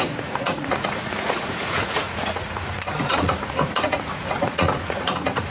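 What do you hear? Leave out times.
Hand wrench working the threaded rod of a coil-spring compressor on a car's front coil spring: irregular metallic clicks and scrapes over a steady hiss.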